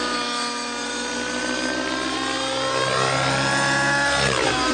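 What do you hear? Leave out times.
MSH Protos 700 Nitro radio-controlled helicopter in aerobatic flight: its nitro glow engine and main rotor run continuously, the pitch rising and falling in several long swoops as the helicopter passes and changes load.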